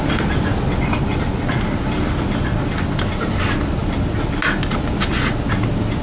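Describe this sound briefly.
Scattered small plastic clicks and taps as a plastic model partition's positioning pegs are worked into the slots of a deck piece, a tight fit.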